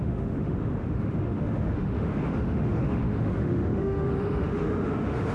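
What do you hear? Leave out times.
Wind rushing over the microphone during a tandem parachute descent under an open canopy, a steady low rumble.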